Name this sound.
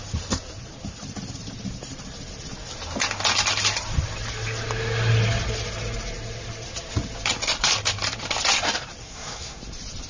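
pencil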